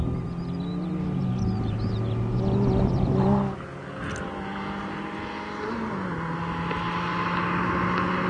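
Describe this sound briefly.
Peugeot 106 XSi's four-cylinder petrol engine revving hard through the gears, its pitch climbing and dropping with each shift.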